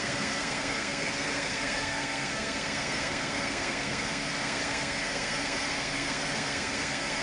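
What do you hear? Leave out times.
Circular-saw log-sawing machine running steadily, its motor and spinning blade making a continuous drone with several held tones that stays even throughout.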